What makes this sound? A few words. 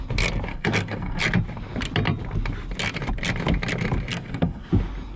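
socket wrench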